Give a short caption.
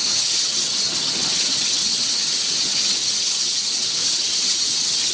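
Loud, steady wind rush over a helmet-mounted action camera on a moving motorcycle, with the motorcycle's engine running faintly underneath.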